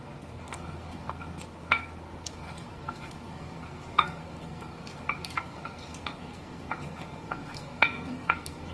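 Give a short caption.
Metal chopsticks and a plastic spoon clinking and scraping against ceramic plates while eating. The clicks are scattered and irregular.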